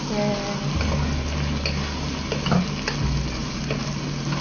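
Wooden spoon stirring sliced mushrooms and carrots frying in a coated pot. A light sizzle runs under scattered taps and scrapes of the spoon against the pot.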